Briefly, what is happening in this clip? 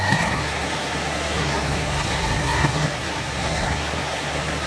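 Diesel engine of a compact tracked loader running steadily as the machine moves a cut tree limb.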